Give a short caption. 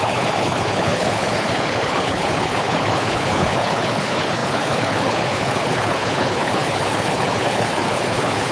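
Steady rushing noise of water, even in level throughout, with a faint high-pitched sound coming and going above it.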